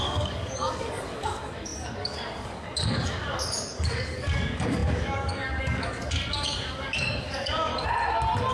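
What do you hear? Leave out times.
Basketball bouncing on a hardwood gym floor during play, with players and spectators talking and calling out, echoing in the large gymnasium.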